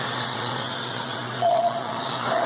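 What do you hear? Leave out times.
Radio-controlled race cars running laps on a dirt track, their motors whining up and down with the throttle.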